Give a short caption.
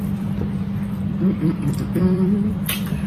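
Close-up mukbang eating sounds of fried chicken: soft chewing and mouth noises with a few sharp clicks of fork and fingers on the plates, over a steady low hum.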